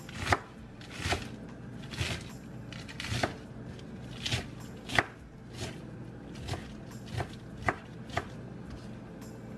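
Kitchen knife chopping shredded lettuce, carrot and red cabbage on a wooden cutting board: slow, uneven chops about once a second, each a sharp knock of the blade on the board.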